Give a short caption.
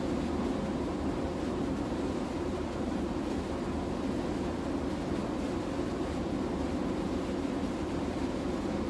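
Steady, unbroken drone of shipboard machinery on a bulk carrier, mostly a low rumble with faint steady hum tones above it.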